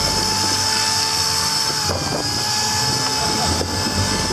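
Corded electric drill with a paddle mixer running steadily in a bucket, mixing pancake batter, with a steady whine that dips briefly about two seconds in.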